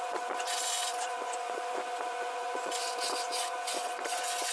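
Hand-chain hoist being worked: the chain rattling and clicking through the hoist in many small irregular clicks and knocks. A steady whine runs underneath and cuts off suddenly at the end.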